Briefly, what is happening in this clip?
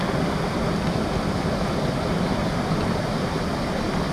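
Steady rush of a stream: water pouring over a small rocky cascade into a pool.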